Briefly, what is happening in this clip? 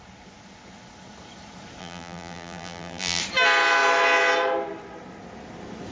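Alexander Railroad diesel locomotive #12 approaching.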